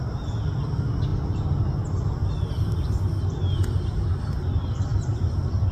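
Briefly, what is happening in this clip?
Steady low rumble of a twin-engine wide-body jet airliner flying overhead at a distance. Small birds chirp in short, repeated downward calls over it.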